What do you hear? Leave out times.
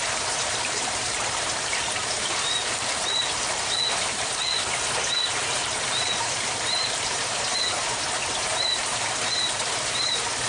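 Water running steadily out of the aquaponics return pipe into a lava-rock grow bed.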